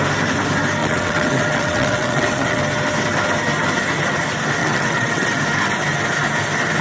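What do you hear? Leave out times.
Soybean washing machine for tempe running steadily, its motor and drive churning a tub of wet soybeans: a constant mechanical hum with a thin, unchanging whine.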